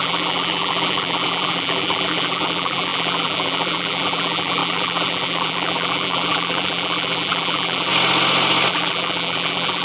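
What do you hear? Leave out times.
An engine running steadily.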